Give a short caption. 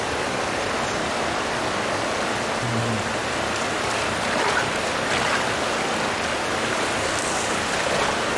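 Shallow winter stream running steadily over and between snow-covered rocks and ice.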